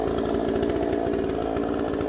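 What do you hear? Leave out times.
Battery-powered chainsaw cutting through a dead tree trunk near its base. The motor's whine sags lower under load in the cut.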